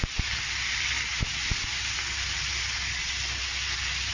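Pork pieces sizzling steadily as they fry and brown in their own fat in a stainless steel pan. A few short knocks come from the spatula against the pan about the start and again after a second or so.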